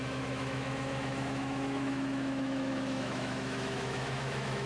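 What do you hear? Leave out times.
Gravely zero-turn riding mower's engine running steadily at mowing speed while it cuts thick grass.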